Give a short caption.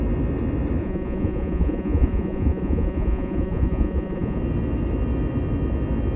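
Airbus A321-211's CFM56-5B turbofan engines at takeoff thrust during the takeoff roll, heard inside the cabin over the wing: a loud, steady roar with a buzzsaw drone of many steady tones from the fan, over the low rumble of the runway.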